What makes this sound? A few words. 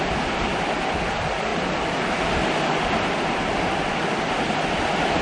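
rain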